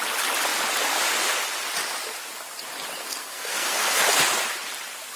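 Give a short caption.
Ocean surf.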